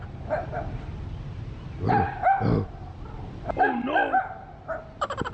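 Dog barking several times in short bursts, loudest as a pair of barks about two seconds in.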